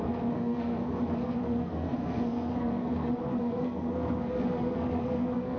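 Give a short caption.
British Rail Class 03 diesel shunter heard from inside its cab: the Gardner eight-cylinder diesel engine running under load.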